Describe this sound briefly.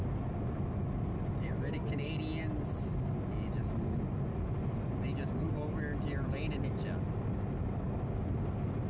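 Semi truck's diesel engine droning steadily from inside the cab, with road and tyre noise underneath.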